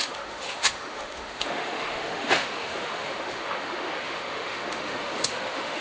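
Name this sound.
river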